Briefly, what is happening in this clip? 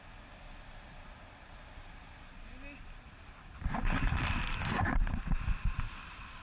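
Air rushing steadily past an action camera's microphone in paragliding flight.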